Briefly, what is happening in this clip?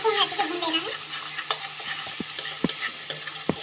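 Spiced masala frying and sizzling in hot mustard oil in a kadhai, stirred and scraped with a metal slotted spoon.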